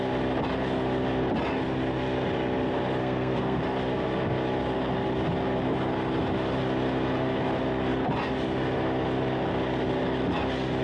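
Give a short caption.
A motorboat's engine running steadily at a constant cruising speed, one even drone with no change in pitch or loudness.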